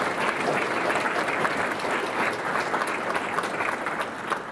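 A room full of people applauding, many hands clapping together, the clapping dying away near the end.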